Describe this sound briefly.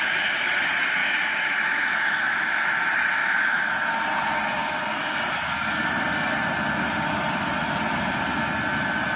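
Radio-controlled scale helicopter's motor and rotors running up for lift-off: a steady whining hiss that grows slowly louder.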